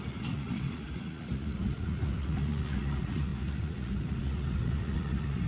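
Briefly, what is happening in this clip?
Freight train of silo tank wagons rolling past close by: a steady rumble of wheels on rail.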